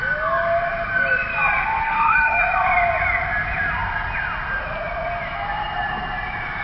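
Several spotted hyenas calling over one another, with overlapping calls that glide up and down in pitch.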